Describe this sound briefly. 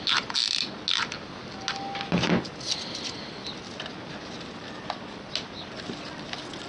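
Handling noise from a plastic-bottle-and-cardboard model plane and a hot glue gun.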